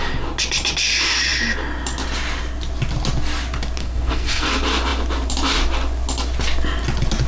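Breathing close to the microphone, with scattered sharp computer keyboard and mouse clicks over a steady low hum.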